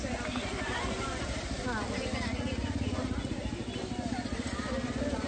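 An engine running steadily close by, a low pulsing hum that grows stronger about one and a half seconds in, under the chatter of voices in a crowd.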